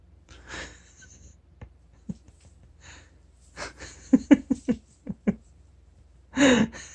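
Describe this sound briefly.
A person laughing under their breath in short breathy bursts, with a couple of brief voiced gasps.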